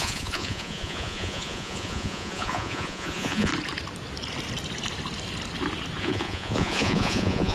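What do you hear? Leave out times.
Muddy river water sloshing and splashing around people wading waist-deep.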